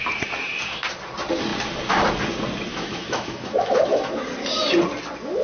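Water bubbling and gurgling in a hubbly (hookah) base as smoke is drawn through it, with a single sharp knock about one and a half seconds in.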